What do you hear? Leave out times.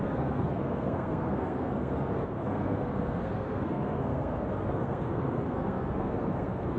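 Steady low rumbling ambient noise of a busy station or city street, with a faint steady hum and no single event standing out.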